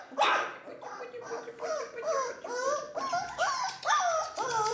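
Four-week-old Ca de Bou (Mallorquin mastiff) puppies whimpering: from about two seconds in, a quick run of short whines that rise and fall in pitch, two or three a second.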